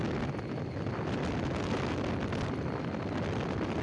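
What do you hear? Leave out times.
Wind rushing and buffeting over the microphone of a moving car, over steady road and engine noise.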